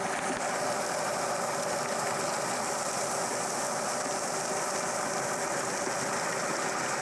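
High-pressure water jet blasting silt and gravel out of a drain culvert: a loud, steady spray, over the running of the 280 HP Cummins diesel engine driving the 6000 psi triplex water pump.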